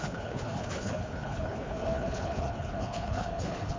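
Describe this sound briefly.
SEPTA Silverliner V electric multiple-unit train pulling out and accelerating past, its traction motors giving a whine that climbs in pitch over the rumble of wheels on rail. Sharp clicks come at intervals.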